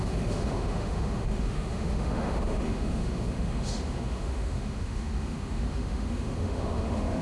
Wuhle, Ahrensfelde, Deutschland - residential area, pond ambience
the river Wuhle near its source in Ahrensfelde, just beyond the city border of Berlin. The river is almost invisible here, no flow, just a few wet areas and ponds.
(SD702, DPA4060)
Ahrensfelde, Germany, 23 May 2015, ~16:00